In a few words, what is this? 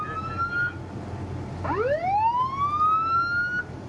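boat siren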